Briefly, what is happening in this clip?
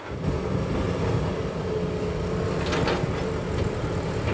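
Diesel engines of a hydraulic excavator and dump trucks running at an earth-loading site, with sharp clanks and knocks of the bucket and of rock and soil dropping into a steel truck bed.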